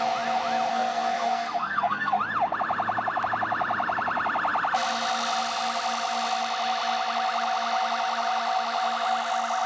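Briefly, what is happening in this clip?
Fire engine's siren in a fast up-and-down yelp, broken by two long, steady horn blasts.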